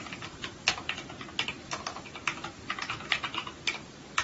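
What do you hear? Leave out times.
Steady typing on a Drevo Gramr mechanical keyboard fitted with lubed Gateron Clear 35g linear switches and thick XDA-profile keycaps, giving a deep, thocky clatter of keystrokes. The typing is dense, with a few short pauses.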